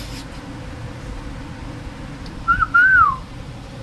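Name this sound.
whistle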